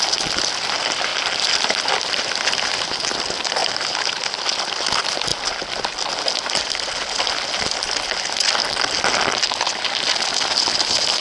Aukštaitija National Park, Lithuania, ants
ants on the fallen branch. contact microphones
Utena district municipality, Lithuania, 26 May 2012, 16:30